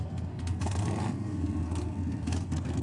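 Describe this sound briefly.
Motorcycle engines running close by with a deep, uneven rumble and sharp exhaust pops.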